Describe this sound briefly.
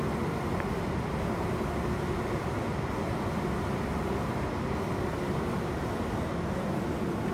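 Automatic spray-painting machine for cabinet doors running.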